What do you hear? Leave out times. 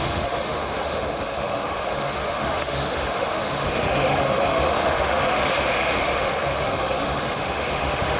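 Steady drone of light aircraft engines running.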